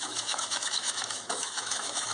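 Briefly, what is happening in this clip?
Wire balloon whisk beating eggs into a butter, oil and sugar mixture in a glass bowl: a rapid, even clicking of the wires against the glass that grows louder. A faint steady low hum sits underneath.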